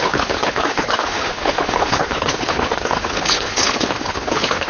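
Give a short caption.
Rain falling steadily on a tent, with many sharp drop taps throughout.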